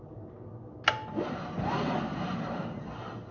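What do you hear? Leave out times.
The high-speed electric drive motor of a Club Car DS golf cart runs in fits and starts, with sharp clicks between the runs.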